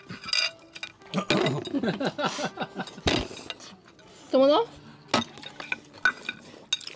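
Chopsticks clicking and scraping against a ceramic plate while eating noodles, a run of short clinks with one sharper knock midway.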